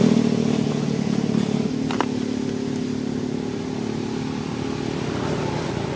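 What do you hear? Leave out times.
A motor vehicle's engine passing by.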